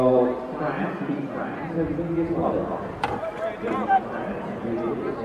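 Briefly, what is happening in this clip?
Voices talking: a man speaking among overlapping chatter.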